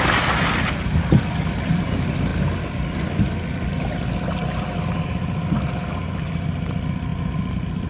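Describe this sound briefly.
Water sloshing and splashing around a wading man and a 14-foot aluminium jon boat as he pushes it off the shore.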